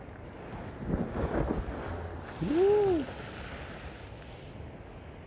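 Storm surf churning and crashing against a seawall, with wind buffeting the microphone; heavy rough surges come about half a second in, then a hissing rush of spray. About two and a half seconds in, a short exclamation rises and falls in pitch over the noise.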